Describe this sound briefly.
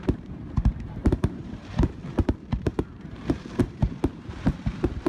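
Aerial firework shells bursting in rapid succession, a dense series of sharp cracks and bangs.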